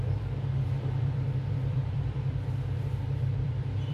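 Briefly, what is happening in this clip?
A steady low mechanical hum with a few faint steady tones above it, unchanging throughout.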